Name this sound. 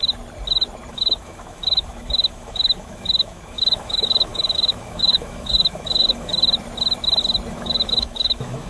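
insect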